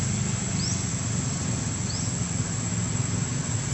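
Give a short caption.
Steady low engine-like rumble.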